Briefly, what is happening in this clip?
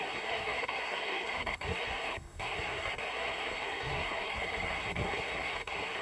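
Static hiss from a Yaesu portable transceiver's speaker: the steady noise of an open squelch with no signal coming in.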